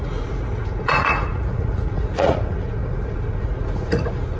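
Light clinks and knocks of kitchenware as cooked broccoli and cauliflower florets are set by hand into a baking dish: a quick double knock about a second in, a single one about a second later, and a faint one near the end.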